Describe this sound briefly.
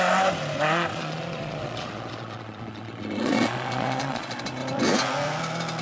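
Off-road race truck's engine revving as it drives over desert dirt, its pitch rising and falling.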